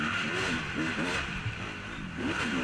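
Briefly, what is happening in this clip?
Dirt bike engine revving up and falling back again and again as the rider goes through the gears on a motocross track, with wind rushing over the helmet-camera microphone.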